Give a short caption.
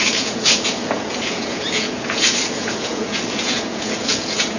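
Serrated kitchen knife slicing salad greens held in the hand over a plastic bowl: irregular small cutting snips and clicks with leaf rustle, over a steady low hum.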